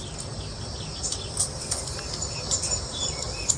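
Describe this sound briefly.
Cockatiel pecking and crunching pellets with its beak: irregular sharp clicks and cracks.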